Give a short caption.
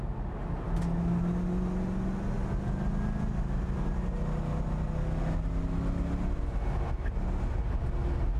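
Race car's engine heard from inside the cockpit under hard driving, its pitch rising and dropping again and again as it accelerates and backs off through the corners, over constant road and wind noise.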